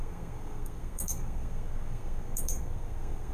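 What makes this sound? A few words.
computer mouse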